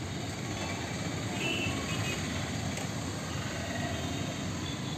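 Steady roar of an LPG gas burner flaming under two long-handled sandwich toasters, mixed with passing street traffic.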